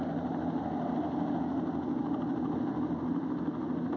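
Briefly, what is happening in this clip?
Steady low engine drone under a rushing noise, unchanging throughout.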